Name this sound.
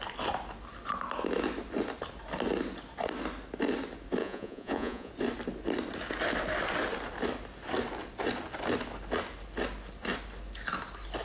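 crunching food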